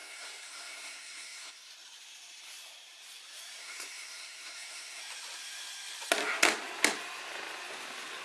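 Steady whirring hiss of a robot vacuum cleaner. About six and a half seconds in, it is broken by three sharp bangs in quick succession.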